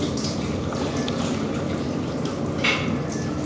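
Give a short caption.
Water running from a handheld shower and splashing over a wet baby monkey and a plastic toilet lid, a steady spray with a few short, sharper splashes or knocks.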